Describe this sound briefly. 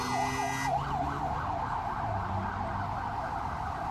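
Ambulance siren in a fast, continuous yelp, wavering rapidly up and down, with traffic engines running underneath.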